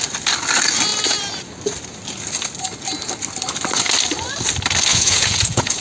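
Bundles of dry cane stalks rustling and clacking as they are handled and stacked onto a pack donkey's load, with several sharp knocks, the loudest about four seconds in.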